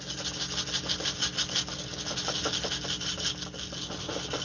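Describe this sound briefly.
Brown rice shaken down inside a small fabric bag with a funnel in its opening.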